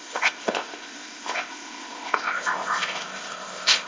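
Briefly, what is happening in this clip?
A few light wooden knocks and rubs from a box-jointed wooden box being handled on a wooden workbench.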